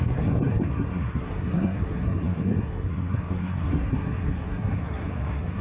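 Low, steady rumble of a harbour tug's and a container ship's engines, with wind gusting on the microphone.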